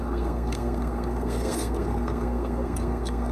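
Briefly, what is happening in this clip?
Close-miked chewing of crispy fried milkfish, with scattered crunches and wet mouth clicks, over a steady low hum.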